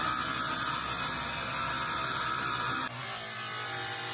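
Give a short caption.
Fujihama handheld electric circular saw running and cutting through plywood: a steady, high-pitched motor whine with the hiss of the blade in the wood.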